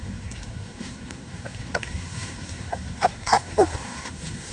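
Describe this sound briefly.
Three-week-old black Labrador puppies whimpering.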